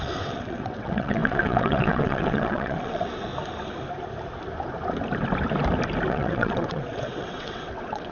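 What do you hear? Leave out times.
A scuba diver's regulator breathing underwater.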